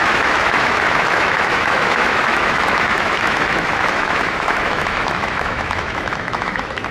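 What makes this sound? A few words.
audience applause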